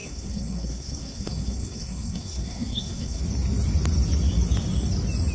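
Forest insects shrilling steadily in a high, even band, over a low rumble, with two faint ticks about a second and a half and four seconds in.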